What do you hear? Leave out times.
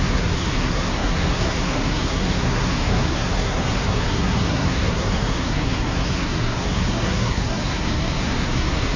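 Large waterfall in full spate rushing and crashing close by, a loud, steady wash of water noise.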